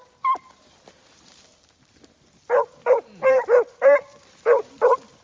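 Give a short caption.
Beagle hounds barking on a rabbit track.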